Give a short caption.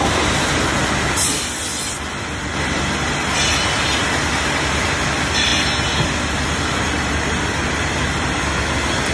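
Woodmaster WM-2000BI automatic dowel drilling, glue-injecting and dowel-inserting machine working over a steady din of workshop machinery.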